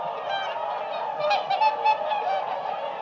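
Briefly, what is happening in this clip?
A flock of whooper swans calling: many overlapping calls forming a dense, continuous chorus.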